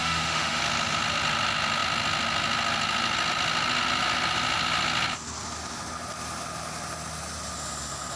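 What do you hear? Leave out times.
Tractor-driven wheat thresher running steadily: the tractor engine and the threshing drum, with a steady high whine over the machine noise.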